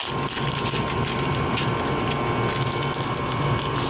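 Pot of chicken pieces at a boil, the broth bubbling with many small irregular pops and crackles. A sharper click sounds just after the start.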